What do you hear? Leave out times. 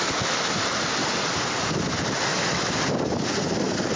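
Wind buffeting the microphone over the wash of sea surf.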